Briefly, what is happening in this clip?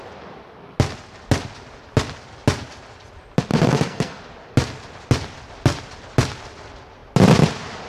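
Daytime fireworks.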